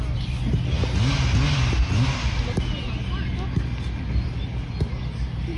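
Distant voices on a football pitch with several sharp thuds of a football being kicked, the sharpest about three and a half seconds in.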